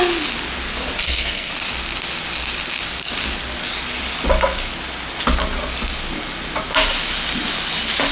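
Zucchini slices sizzling on a hot griddle, a steady frying hiss, with a few sharp clicks and knocks as chopsticks work the pan and fresh slices are laid on.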